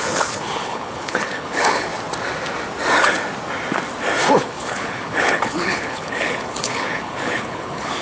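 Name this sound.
breathing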